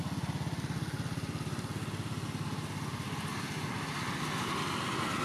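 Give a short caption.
A small engine running at a steady, rapid pulse.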